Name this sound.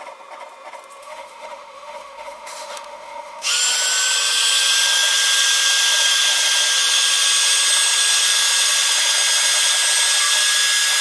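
heat gun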